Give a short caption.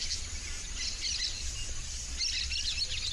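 Yellow-rumped marshbirds calling: a busy chatter of many short high chirps and whistles.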